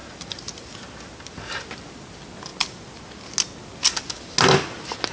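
An automatic wire stripper clicking and snapping as its jaws grip a wire and pull the insulation off the end. There are a few sharp clicks, and the loudest snap comes near the end.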